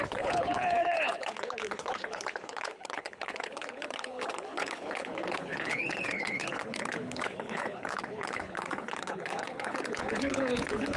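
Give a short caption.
A small group clapping steadily.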